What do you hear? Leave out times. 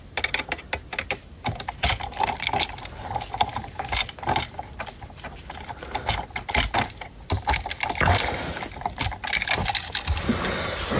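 Irregular small clicks and metal ticks of hand tools on wire: needle-nose pliers bending copper wire loops and a screwdriver turning the terminal screws of a new duplex electrical outlet. A few sharper clicks stand out among the lighter ticking.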